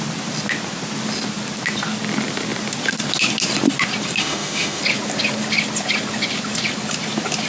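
A hedgehog's claws clicking and tapping on the sink as it scurries about. Scattered sharp ticks, with a quick flurry about three seconds in, then faint ticks a few times a second.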